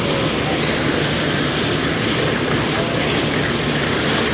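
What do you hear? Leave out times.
Electric RC dirt-oval late-model cars running laps, their 17.5-turn brushless motors whining faintly and gliding up and down in pitch as they pass, over a steady wash of noise.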